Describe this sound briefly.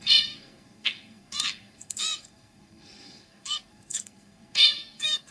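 Zebra finch calling over and over.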